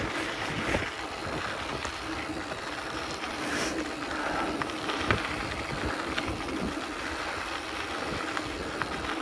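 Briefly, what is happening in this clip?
Mountain bike riding down a dirt trail: wind buffeting the microphone over tyre rumble, with scattered small clicks and rattles.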